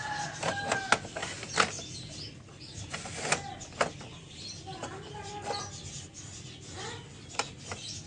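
Sharp plastic and metal clicks and knocks from an Epson T60 inkjet printer's carriage and CR shaft being handled and fitted back into the frame. A few brief high tones sound between them, about a second in and again around the middle.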